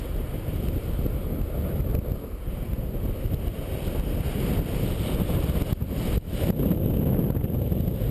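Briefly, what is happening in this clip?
Airflow buffeting the camera microphone during paraglider flight.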